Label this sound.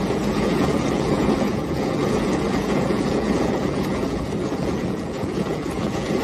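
rain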